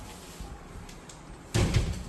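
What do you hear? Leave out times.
Wooden cabinet drawers being pulled open and pushed shut several times in a row, each with a sliding rub.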